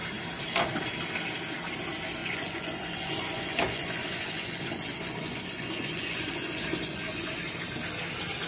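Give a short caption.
Kitchen faucet running steadily into a metal sink.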